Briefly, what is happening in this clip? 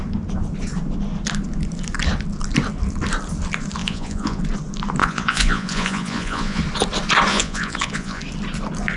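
A chihuahua chewing and crunching on pieces of chicken: irregular crunches and clicks throughout, with a few louder crunches.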